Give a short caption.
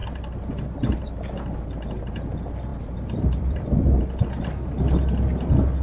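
Military jeep driving along a gravel track: engine running under a heavy low rumble, with rattles and knocks from the body and fittings.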